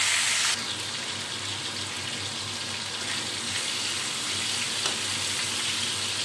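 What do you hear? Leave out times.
Pieces of spice-braised snake meat frying in hot oil in a metal wok, a loud steady sizzle.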